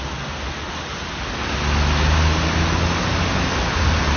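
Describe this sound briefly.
Traffic on wet city streets under a steady hiss.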